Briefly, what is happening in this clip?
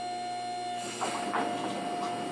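EZ Boardwalk Jr. sawmill head running steadily on its gasoline engine as a homemade hydraulic feed drives it along the track, with a constant whine over the engine.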